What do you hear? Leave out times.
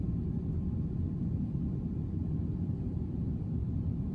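Steady low cabin noise inside an Airbus A350-900 climbing out after takeoff: its Rolls-Royce Trent XWB engines at climb power and air rushing past the fuselage, heard from the cabin at an even level.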